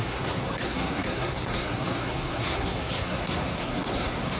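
Ricotta and shredded cheese being stirred in a stainless-steel mixing bowl: soft, wet mixing noise with a handful of short, light clicks of the utensil against the bowl, over a steady low hum.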